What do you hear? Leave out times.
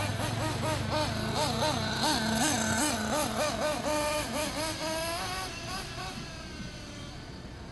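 1/8-scale Team Losi 8IGHT nitro buggy's small glow engine revving up and down as it drives, the pitch rising and falling with the throttle.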